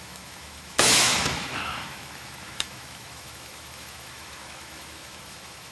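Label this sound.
shotgun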